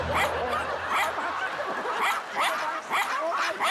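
A Yorkshire Terrier yapping over and over, a quick run of short, sharp yaps about two or three a second.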